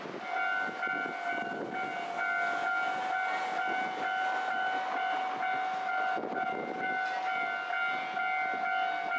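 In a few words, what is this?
level crossing bell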